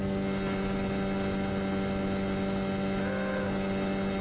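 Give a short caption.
Gladiator 9.8 hp outboard motor on a small inflatable boat accelerating.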